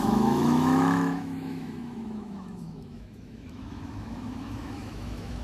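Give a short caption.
A run of short clips of sports car engines revving and accelerating away, the engine note rising and falling in pitch several times, with abrupt cuts between clips.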